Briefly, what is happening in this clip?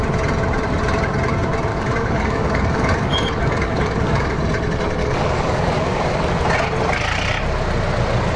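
Diesel engine of a Soviet T-100 crawler bulldozer running steadily at low revs.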